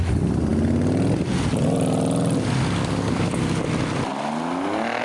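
Fifth-generation Chevrolet Camaro accelerating away. Its engine note rises, levels off briefly, then rises again near the end.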